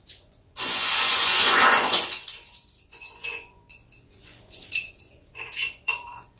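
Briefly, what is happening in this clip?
Red-hot silver bead quenched in water.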